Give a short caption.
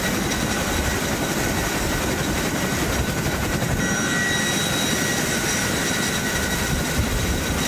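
Transport helicopter running close by with its rear ramp down, a steady, loud wash of rotor and turbine noise with a faint high whine over it.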